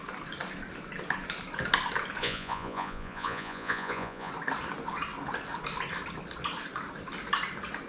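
Stir-fry sauce of chicken broth and corn starch being stirred, liquid sloshing with many small irregular clicks of the utensil against the container.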